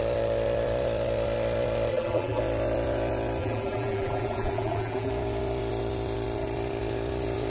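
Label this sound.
air compressor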